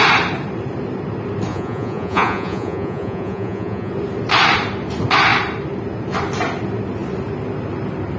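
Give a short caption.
Kitchen knife chopping on a cutting board: about nine sharp, separate strikes at irregular spacing, some in quick pairs, over a faint steady hum.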